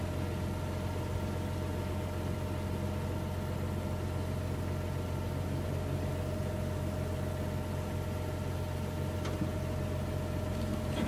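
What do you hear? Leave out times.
Tractor engine running steadily while it powers the hydraulics that tilt a mobile grain dryer upright, with a steady high hum over the low drone.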